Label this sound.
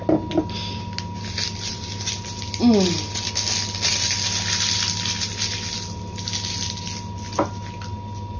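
candy wrapper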